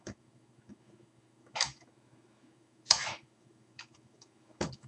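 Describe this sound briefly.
Scattered clicks and knocks of objects being handled on a desk.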